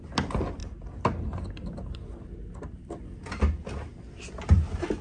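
Scattered light clicks and knocks of hand tools and parts being handled as a ductless mini-split indoor unit is taken apart.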